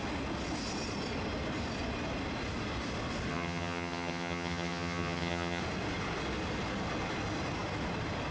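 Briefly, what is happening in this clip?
Container-laden freight flatcars of a long train rolling past close by: a steady rumble and clatter of steel wheels on the rails.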